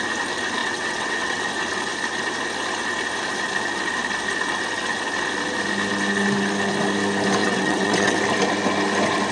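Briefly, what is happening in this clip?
Indesit IWC6165 washing machine in its first rinse: the drum motor turns the load with a steady hum while water swishes in the drum.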